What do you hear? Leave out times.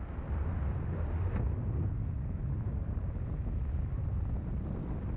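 Wind rushing over the microphone of a skydiver's first-person camera during flight under an open parachute canopy: a steady, heavy low rumble with a few brief sharper gusts.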